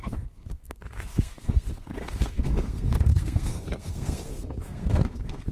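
Sheets of paper rustling and shuffling as a new blank page is laid over written pages, with irregular light knocks of handling.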